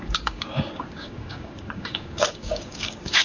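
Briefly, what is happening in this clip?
Scattered sharp clicks and metallic clinks of a hand-held kitchen tool being worked over a steel pot.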